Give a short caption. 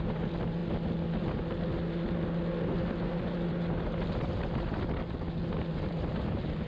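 Snowmobile engine running under way, with wind buffeting the microphone.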